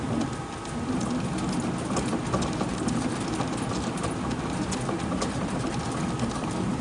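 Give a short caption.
2023 Rawlings Icon composite baseball bat being rolled by hand between the rollers of a bat-rolling machine.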